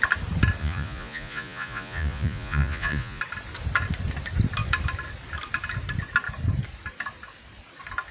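Gusts of a night windstorm in the rainforest, swelling and fading every second or two as low rumbles on the microphone. Many quick clicks and ticks run through it throughout.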